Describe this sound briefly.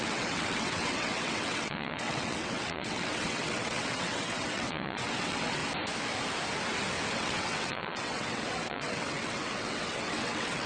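Loud, steady rushing of a muddy flash-flood torrent, an even unbroken hiss of fast-moving water.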